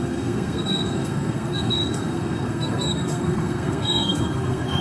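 KAI CC 201 diesel-electric locomotive running as it moves a string of freight wagons past, a steady low rumble of engine and rolling wheels on the track. Short high squeals come through about once a second.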